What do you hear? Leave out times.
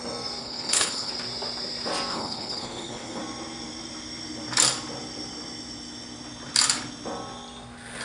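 Compressed air from a leak-down tester hissing and whistling out of a Honda CB550 cylinder while the engine is turned over by hand toward top dead center; the whistle's pitch shifts as the engine turns.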